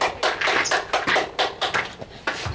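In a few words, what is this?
shouting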